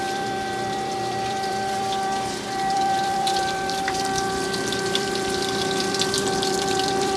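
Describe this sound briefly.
DoAll horizontal band saw running, a steady hum of several held tones over a crackling hiss.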